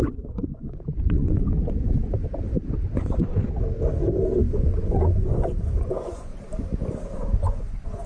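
A splash as the camera plunges under the water, then muffled underwater sound: a low rumble with scattered knocks and clicks.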